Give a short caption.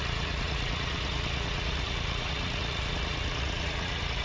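DFSK Unimo's 1357 cc three-cylinder diesel engine (QC380Q) idling with a steady diesel clatter.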